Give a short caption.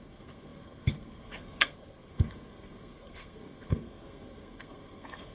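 Food-prep handling sounds: a few light, separate knocks of fruit pieces and a wooden spoon against a wooden bowl.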